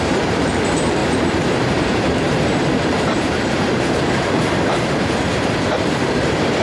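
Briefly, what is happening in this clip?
Freight train of gondola cars rolling past, a steady loud noise of steel wheels running on the rails.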